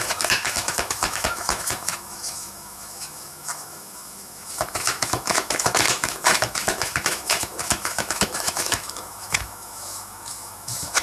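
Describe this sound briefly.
A tarot deck being shuffled by hand: two runs of rapid card-riffling clicks with a short pause between them.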